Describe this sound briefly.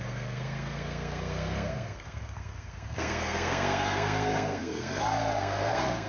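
Can-Am side-by-side's engine revving under load on a steep rock climb.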